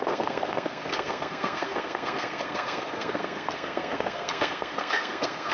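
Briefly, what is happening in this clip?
Heritage railway carriage running slowly, heard from an open carriage window: a steady rolling rumble with its wheels clacking over rail joints.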